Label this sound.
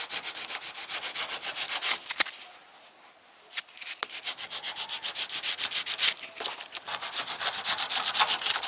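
sandpaper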